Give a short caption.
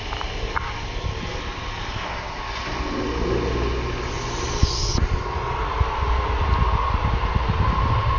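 Stiff-bristled broom scrubbing the wet, soapy concrete wall of a water tank in rapid repeated strokes.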